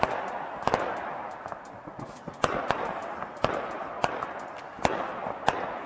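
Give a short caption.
Fireworks.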